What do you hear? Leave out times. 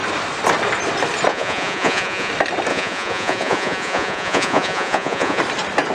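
Passenger coaches and cabooses of a train rolling slowly past, their wheels clacking over rail joints.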